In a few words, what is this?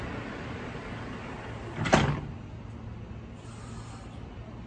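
subway doors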